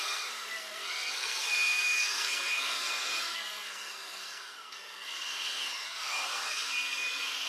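Handheld cordless blower running, a high motor whine over a rush of air, blowing morning dew off a galvalume steel roof. It eases off about halfway, speeds up again and eases off once more near the end.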